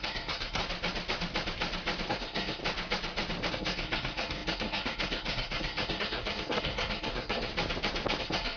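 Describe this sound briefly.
Aultman Taylor 25-75 steam traction engine running belted to a brake dynamometer, its exhaust beating out rapid, even, sharp chuffs.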